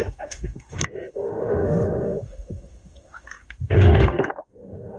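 Muffled underwater rumbling and water noise picked up by a GoPro in its waterproof housing, coming in several bursts of a second or so, as a diver handles silt and a rusty metal object on a riverbed.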